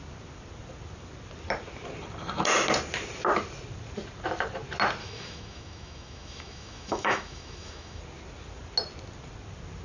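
Small steel tools and fasteners clinking and knocking as they are picked up and set down against an aluminium bar and the bench: a quick cluster of sharp clinks about a quarter of the way in, then a few single ones, the last with a short ring.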